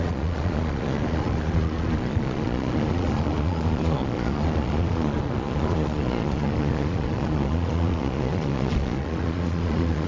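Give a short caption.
Steady low rumble of an Airbus A380 cabin as the aircraft taxis after landing, engine and airflow noise heard from inside at a window seat.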